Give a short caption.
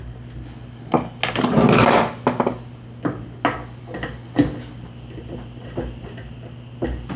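Irregular clicks, knocks and light scraping of a plastic fan blade being seated on the motor shaft of an old Arno floor fan and its hub tightened with a metal rod.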